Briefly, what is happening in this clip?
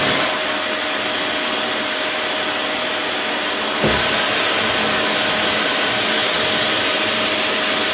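Electrolux canister vacuum cleaner running steadily, a constant airflow hiss with a steady motor whine.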